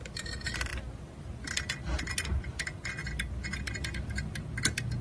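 Hand-held caulk gun clicking as its trigger is squeezed to push out a bead of acrylic caulk: a string of faint, irregular clicks.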